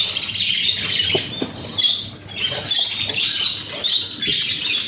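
A flock of budgerigars chattering and chirping continuously, with a short lull about two seconds in and a few faint clicks.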